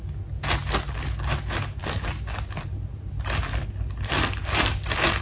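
Crinkling and rustling of a wrapped package as a Bengal cat bites and claws at it, in a string of short bursts.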